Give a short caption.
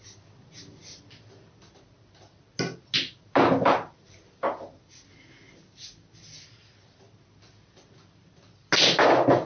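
Two shots on a mini pool table: the cue tip striking the cue ball, balls clacking together and knocking into the pockets, a quick cluster of sharp clicks each time.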